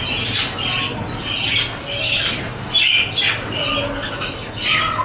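Birds squawking and chirping in repeated short, sharp calls that sweep down in pitch, over a steady low hum.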